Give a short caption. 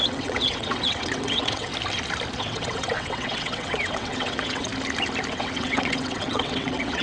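Ducklings paddling and dabbling in shallow water, a quiet run of small splashes and trickling.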